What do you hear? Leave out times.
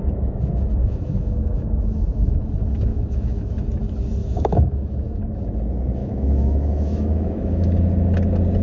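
Car cabin noise while driving: a steady engine and road rumble, with a faint engine hum drifting slowly in pitch.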